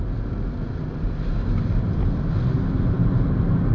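Steady road and tyre noise inside the cabin of a moving VW Jetta, a low drone that grows slightly louder toward the end. The driver puts the loud road noise down to too little soundproofing in the floor pan.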